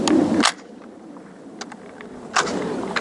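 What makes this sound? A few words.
rifle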